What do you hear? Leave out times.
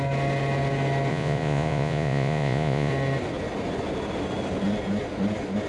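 Honda Dio two-stroke scooter engine running while ridden, with a steady note.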